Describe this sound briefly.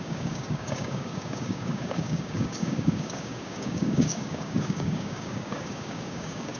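Footsteps of a small group of people walking on asphalt, an irregular run of light steps and clicks.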